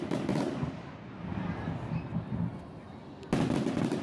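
Fireworks display shells bursting: a loud bang at the start and another about three and a half seconds in, each followed by a short crackle.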